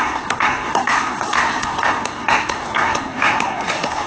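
Hands clapping in a steady rhythm, about two claps a second, each with a sharp click.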